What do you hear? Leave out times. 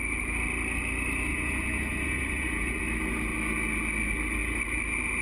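Motorcycle engine running at road speed, picked up on the bike itself, mixed with steady wind rush; the engine note rises and falls with the throttle through the bends.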